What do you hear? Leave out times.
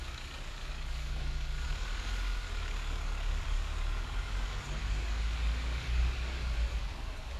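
City street background with a steady low rumble that swells and fades a little.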